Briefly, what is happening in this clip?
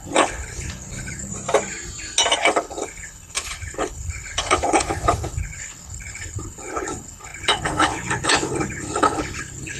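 Metal clinks and taps of a combination wrench on the centre bolts of a Nissan RE10 diesel engine's oil filter canisters as they are tightened, irregular and sharp, over a faint steady high-pitched whine.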